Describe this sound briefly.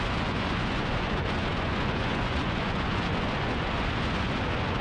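Loud, steady wind rush on the camera's microphone while riding a motor scooter at speed, with engine and road noise mixed in underneath.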